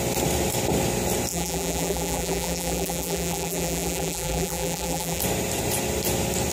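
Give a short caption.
Guinea pig chewing leafy greens.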